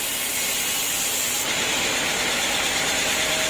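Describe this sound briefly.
Band sawmill running steadily, its band saw blade cutting through a teak log.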